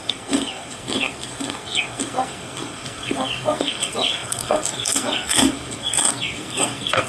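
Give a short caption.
Cutlery clinking and scraping on a plate as someone eats, in many short sharp clicks, with chickens clucking in the background.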